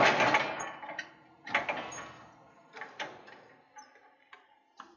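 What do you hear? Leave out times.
A 2014 Komatsu stand-up electric forklift pulling in to park.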